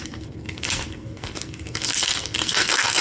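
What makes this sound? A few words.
card pack wrapper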